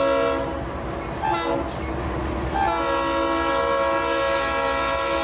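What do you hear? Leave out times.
Leslie air horn on Union Pacific SD90MAC-H diesel locomotives sounding a multi-note chord.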